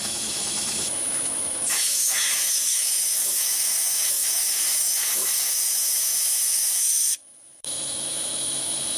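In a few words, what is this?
lathe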